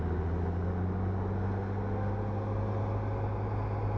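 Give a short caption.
Heavy diesel engine of earthmoving machinery running with a steady low drone. Its note changes abruptly a few times.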